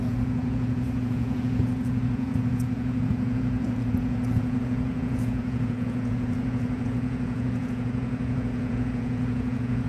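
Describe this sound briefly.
Steady low machine hum in a small room.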